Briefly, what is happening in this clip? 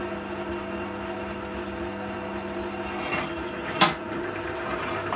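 Bench drill press motor running steadily while a pilot hole is drilled in an aluminium enclosure.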